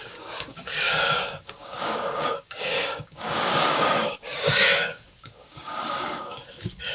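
A person blowing a series of about eight short puffs of breath onto wet acrylic paint on a canvas to spread it out in a pour. Each puff lasts under a second, with short pauses between them.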